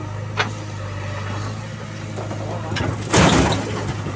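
JCB 3DX backhoe loader's diesel engine running steadily under load as the backhoe arm swings a bucket of soil, with a sudden loud noisy burst a little over three seconds in.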